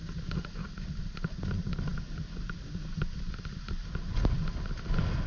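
Wind buffeting the action camera's microphone in a low rumble, with light irregular clicks scattered throughout.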